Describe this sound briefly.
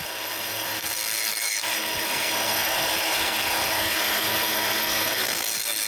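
Electric grinding wheel running steadily while a drill bit is ground on it in repeated passes.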